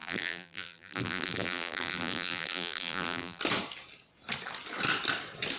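Rummaging through a collection of make-up brushes and cosmetics: small hard objects knock and rattle against each other in quick, irregular clicks and clatters, with two short pauses.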